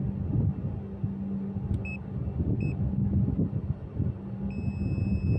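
Clamp meter beeping while its test probes are held on an aircon compressor's winding terminals: two short beeps about one and a half seconds in, then one long steady beep near the end. Underneath is a low rumble with a steady low hum.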